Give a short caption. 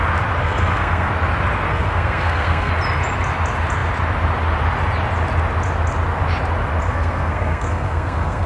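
Steady outdoor background noise with a low hum, with a few faint, short high chirps from small birds scattered through it.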